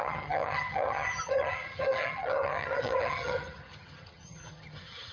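Several beagles giving rapid short whines and yelps, many overlapping, dying down about three seconds in.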